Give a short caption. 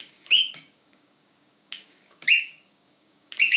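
Brush-built bird automaton chirping: about eight bursts of short, rising, whistle-like chirps.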